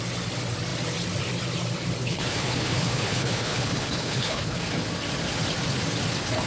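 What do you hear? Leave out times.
Tap water running steadily from a faucet spray head into a plastic tub, a constant hiss, over a steady low machine hum.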